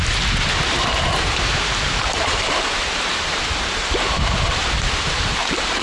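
Running river water with wind buffeting the microphone, the rumble heaviest at the start, and a hooked salmon splashing at the surface a few times as it is played on the line.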